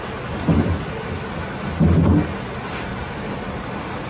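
Kitchen refrigerator being opened and shut: a soft knock under a second in, then a louder thump about two seconds in.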